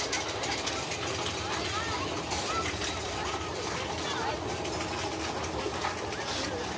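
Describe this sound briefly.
Big Thunder Mountain Railroad mine-train roller coaster running along its track at speed: a steady loud rumble and rush of air.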